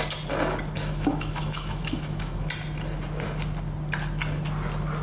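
Wet slurping, sucking and smacking as octopus tentacles are drawn into the mouth and chewed: irregular short clicks and squelches, the sharpest just after the start and again about a second in.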